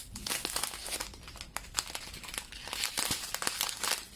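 Small clear plastic bags of round resin diamond-painting drills being handled, the plastic crinkling with scattered small clicks and crackles.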